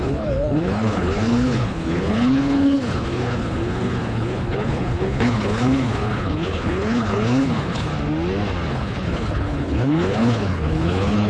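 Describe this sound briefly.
Arctic Cat Alpha One M8000 snowmobile's 800 two-stroke twin engine being ridden hard, revving up and dropping back again and again with the throttle, its pitch rising and falling many times.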